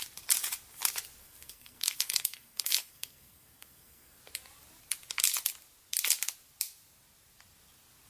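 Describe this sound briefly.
Clear plastic packaging bags crinkling in short, irregular bursts as bagged squishy toys are picked up, held and swapped by hand.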